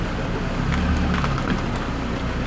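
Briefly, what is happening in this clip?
Isuzu NPS truck's diesel engine pulling a loaded caravan through a creek crossing.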